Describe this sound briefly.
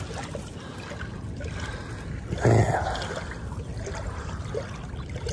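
Shallow water lapping and trickling at a sandy shoreline, low and steady.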